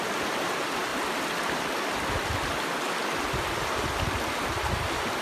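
Shallow, fast stream rushing over rocks in white-water rapids: a steady, even rush of water.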